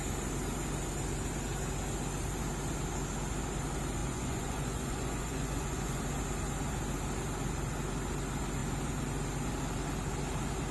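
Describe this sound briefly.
Hydraulic excavator's diesel engine running steadily at close range, an even, unchanging drone.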